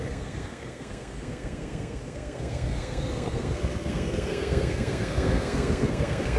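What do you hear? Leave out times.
EMU3000 electric train approaching through a tunnel.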